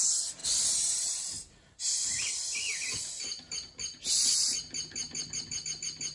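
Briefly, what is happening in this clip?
Imitated snake hissing in several long loud bursts.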